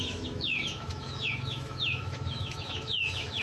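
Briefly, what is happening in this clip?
Chicks peeping.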